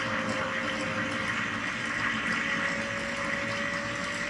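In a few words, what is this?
food chopper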